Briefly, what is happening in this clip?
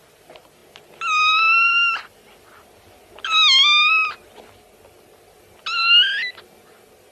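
Kitten meowing repeatedly.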